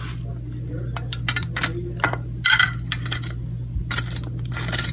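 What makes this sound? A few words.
tongs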